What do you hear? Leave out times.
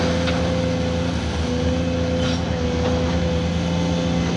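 Cat 340D hydraulic excavator's diesel engine running steadily under load through a loading cycle, with a wavering whine over the engine drone and a few scattered knocks as coal is dumped and dug.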